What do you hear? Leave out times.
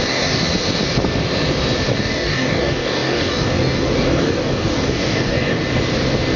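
Boeing 787-9 Dreamliner's jet engines running at taxi power as the airliner rolls past, a loud steady rush with a faint whine.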